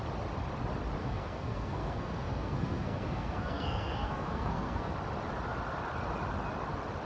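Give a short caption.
Steady wind buffeting the outdoor nest-cam microphone, mixed with the hiss of rain and running water.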